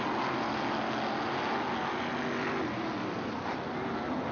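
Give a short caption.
Several dirt-track modified race cars racing around the oval, their engines a loud, continuous blended drone whose pitch wavers as the cars go through the turns and down the straights.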